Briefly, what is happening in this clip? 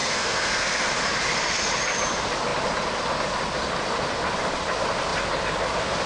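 A steam train running, with wheels clicking over the rail joints and steam hissing. The sound is continuous.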